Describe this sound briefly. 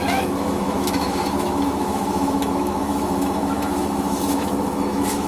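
Inside a 115 series 3000 subseries electric multiple unit near the coupler.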